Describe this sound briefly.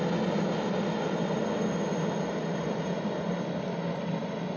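Kawasaki Jetfoil 929-117's gas-turbine waterjet propulsion running.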